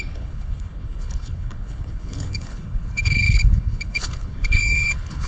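Metal detector beeping three times with short, steady high-pitched target tones, signalling metal in the ground.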